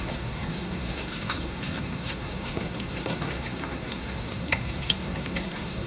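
Dog chewing and crunching a snowball, with faint scattered crunches and clicks.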